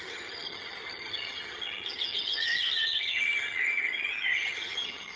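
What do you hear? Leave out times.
Small birds chirping and twittering.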